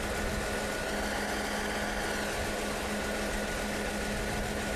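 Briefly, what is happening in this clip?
Diesel railway engine running at idle: a steady low hum throughout, with a few brief louder low rumbles.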